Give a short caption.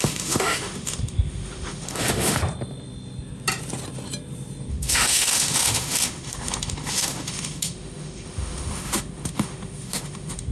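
Kitchen handling sounds: a metal baking tray and utensils clinking and knocking.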